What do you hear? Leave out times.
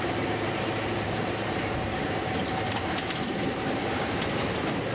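Bus engine running steadily under road noise, heard from inside the passenger cabin, with faint small rattles throughout.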